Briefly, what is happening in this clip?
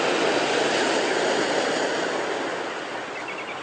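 Ocean surf breaking on a sandy beach: a continuous wash of breaking waves and foam that swells and ebbs slowly.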